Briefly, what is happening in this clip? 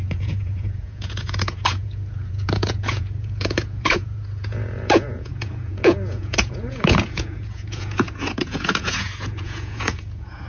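Packaging of a stamp and die set being opened and handled: rustling and tearing with scattered sharp clicks and taps.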